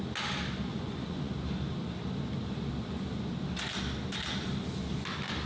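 DSLR camera's shutter clicking: one sharp click about half a second in, then a cluster of short clicks about four to five and a half seconds in, over a low steady hum.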